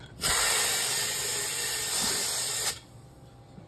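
Compressed air from a shop air hose hissing into a small 16x6.50-8 turf tire on its rim: one steady hiss of about two and a half seconds that starts and cuts off sharply.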